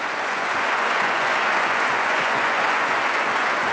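Large audience applauding, the clapping swelling over the first second and then holding steady.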